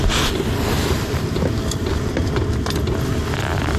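Muffled rubbing and rustling of jacket fabric over the camera's microphone, with a low rumble and a few light clicks and knocks from handling gear, and a short rustle near the end.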